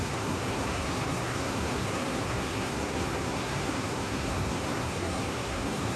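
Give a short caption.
Heavy downpour on a tin roof: a steady, even rush of noise with no single drops or thunder standing out.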